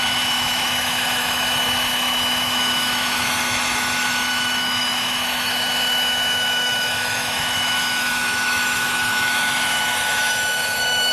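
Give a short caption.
Radio-controlled MD900 scale model helicopter running and hovering: a steady high-pitched drive whine over the rush of the rotor blades.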